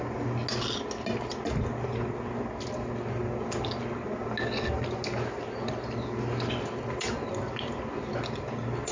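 Metal spoon clinking and scraping against a glass plate during a meal, in scattered sharp clinks, with soft eating sounds and a steady low hum underneath.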